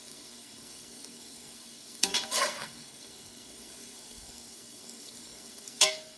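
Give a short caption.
Fish balls and kikiam frying in oil in a metal wok with a steady faint sizzle.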